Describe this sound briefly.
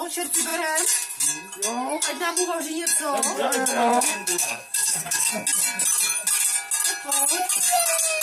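Bells worn by a costumed devil (čert) clanking and jingling without pause as he moves about. A voice rises and falls in long wavering cries over the bells.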